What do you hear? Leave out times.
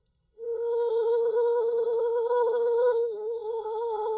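A singer's wordless improvised vocal phrase portraying love: one long steady held note.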